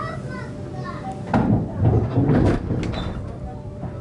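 A child's voice and other voices in a train carriage over the low rumble of the moving train, with a sharp knock about one and a half seconds in, followed by a loud burst of sound.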